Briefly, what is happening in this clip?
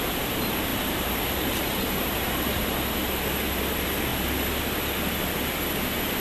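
River water rushing, a steady even noise.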